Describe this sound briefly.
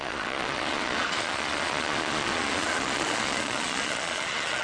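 Keihan Main Line electric trains running through a station at speed without stopping: a loud rush of wheels on rail with a repeating low beat.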